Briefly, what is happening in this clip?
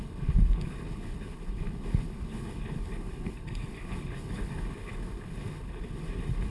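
Mountain bike rolling fast down a rough dirt forest trail, heard from a camera on the bike or rider: a steady rumble of tyres and wind, broken by sharp knocks and rattles as the bike hits bumps.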